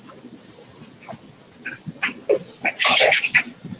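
Writing strokes on a board: a few faint short strokes from about two seconds in, then a quick run of louder, sharper strokes near the end.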